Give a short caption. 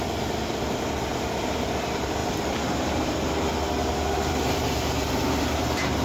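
Electric belt-driven flour mill (chakki) running steadily, its motor turning the grinder through a V-belt with a continuous grinding drone and hum.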